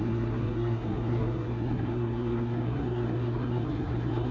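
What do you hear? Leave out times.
Motorcycle engine running steadily while riding at speed, with a rush of wind noise.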